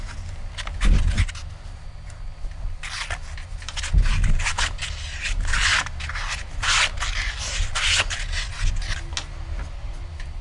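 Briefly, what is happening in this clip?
A sponge rubbing and wiping over the surface of an air-dry terra cotta clay pot to smooth it, in irregular strokes.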